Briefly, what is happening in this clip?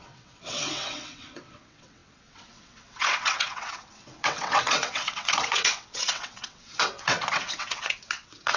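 Metal coffee-pod drawer and plastic single-serve coffee pods being handled.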